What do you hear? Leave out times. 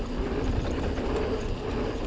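Commencal Meta TR full-suspension mountain bike rolling fast down a dirt singletrack: steady tyre and rolling noise with a low rumble, broken by a few sharper knocks as the bike hits bumps.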